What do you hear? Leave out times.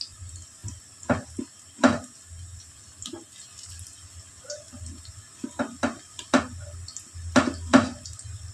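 Potato pakoras frying in hot oil in a kadhai: a steady sizzle with scattered sharp clicks and taps at irregular intervals.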